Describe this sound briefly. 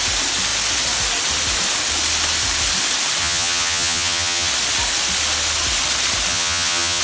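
Small waterfall running in thin streams over layered rock ledges into a pool: a steady hiss of falling water, with a low rumble that comes and goes.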